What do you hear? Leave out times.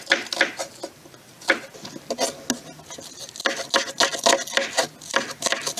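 Kitchen knife chopping onion on a wooden board.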